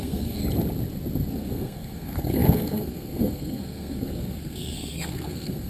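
Wind buffeting the microphone over water sloshing against a kayak, with splashing from a hooked snook thrashing at the surface beside the boat.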